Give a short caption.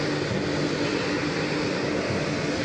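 Date paste grinding machine running steadily, its rotor turning against the stator to grind dates fed from the hopper into paste: a loud, even whir with a steady low hum.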